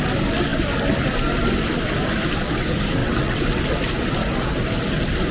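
Steady outdoor town ambience: an even, continuous wash of noise with no distinct events.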